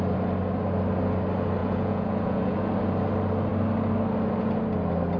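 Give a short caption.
Farm tractor's diesel engine running under heavy draught, pulling a deep subsoiler shank through the ground about 1.25 m down.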